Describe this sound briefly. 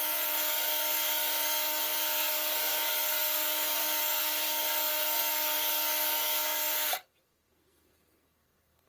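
Cordless drill running steadily with a 5 mm glass drill bit grinding into a glass test tube.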